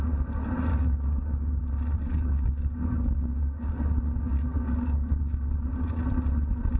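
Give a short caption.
Steady low rumble of wind and tyre-on-asphalt road noise picked up by a handlebar-mounted camera on a moving bicycle, with a few brief knocks and rattles from the bike over bumps.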